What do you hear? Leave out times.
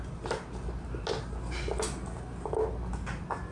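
Plastic Othello discs clicking as a hand flips them over one after another on the board.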